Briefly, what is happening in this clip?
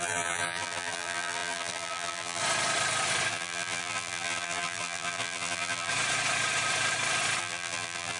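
Polaris Trail Boss 250's single-cylinder two-stroke engine idling steadily after a cold start.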